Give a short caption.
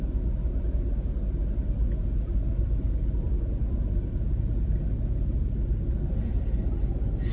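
Steady low road and engine rumble inside a moving car.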